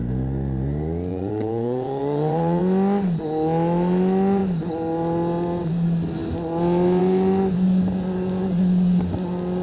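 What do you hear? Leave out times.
2015 Kawasaki Z1000's inline-four engine, through an SC-Project aftermarket exhaust, idling steadily at a standstill.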